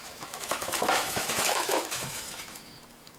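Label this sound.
card wrapper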